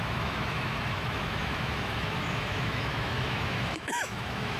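Steady, distant engine rumble of an Airbus A380 moving along the runway. About four seconds in, a sharp click and a short chirp break in briefly.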